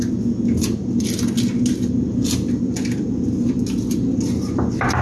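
Dry bay leaves crackling and rustling as they are pulled off the sprig and pushed in among chicken pieces in a glass baking dish, in scattered faint clicks over a steady low hum, with a few louder knocks near the end.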